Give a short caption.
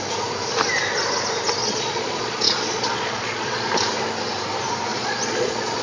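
Insects chirping in short, high bursts at irregular intervals over steady outdoor background noise.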